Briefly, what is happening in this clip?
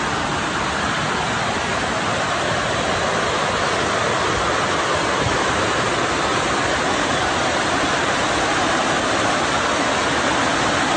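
Creek water rushing over rock cascades and small falls, a steady rushing that grows gradually louder.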